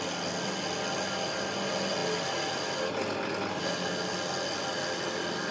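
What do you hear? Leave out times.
Electric drill motor running steadily as a Forstner bit bores a large hole into a thick wooden beam, with a steady motor whine.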